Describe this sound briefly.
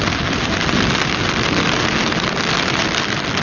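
Steady, continuous rain falling and splashing on surfaces.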